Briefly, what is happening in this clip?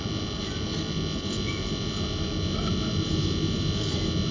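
A low rumbling drone that slowly swells louder.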